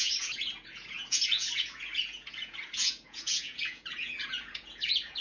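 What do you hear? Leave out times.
A room full of small pet parrots, budgies, lovebirds and other small parakeets, chirping and calling over one another in a continuous stream of short, high calls.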